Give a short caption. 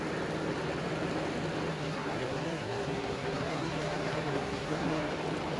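Heavy rain falling steadily.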